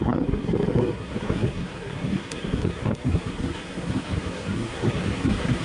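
Class 189 electric locomotive approaching with a freight train: an uneven rumble of wheels on rail under a faint steady electric hum, with wind buffeting the microphone.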